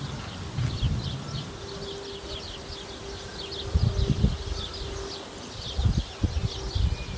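Many small birds chirping quickly and continuously, with a few low thumps. Right at the end a roll of thunder starts to rumble and swell.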